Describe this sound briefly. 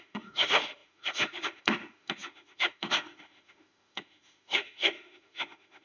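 Chalk writing on a chalkboard: a run of short scratches and taps as words are written.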